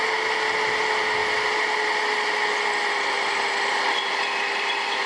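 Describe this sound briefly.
Cordless drill-driver boring a hole through the steel blade of a kitchen meat hatchet-hammer held in a vise. The motor whines up and stops in several short bursts.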